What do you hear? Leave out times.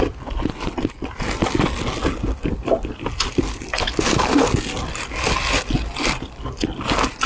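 Crunching bites and chewing of crisp, chili-crusted fried flatbread: an irregular, unbroken run of crackling crunches.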